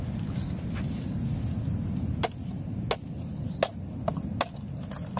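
About eight irregular sharp knocks and taps while a support for a cooking pot is rigged over a campfire, heard over a steady low rumble.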